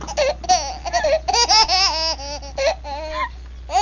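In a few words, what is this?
laughter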